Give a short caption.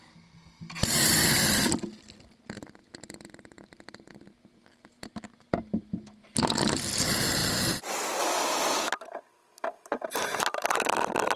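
Loud rushing and splashing of water into a container, in three long bursts, while warm soapy water is made up for cleaning.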